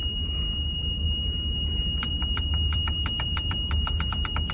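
A quickening run of small plastic clicks as a car stereo's power button is pressed over and over, beginning about two seconds in. The radio gives no sound, because it gets no power with the 50 amp main fuse disconnected. A steady high tone sounds throughout.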